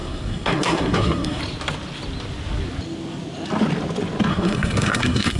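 A blender jar and its lid handled with a few sharp clicks and knocks, then blended rambutan milkshake poured from the jar into a large aluminium pot.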